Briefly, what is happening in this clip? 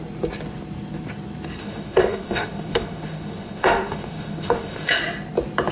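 Steel spoon stirring a thick dry spice masala in a ceramic bowl, clinking and scraping against the bowl in irregular sharp knocks, several of them ringing briefly.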